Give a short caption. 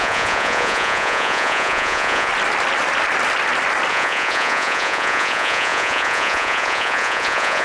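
Concert-hall audience applauding steadily.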